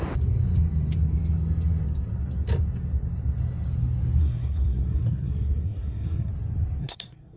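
Steady low road rumble heard inside a moving car, after about a second of wind noise on the microphone. Near the end two sharp clicks come and the rumble stops abruptly, leaving a quiet room.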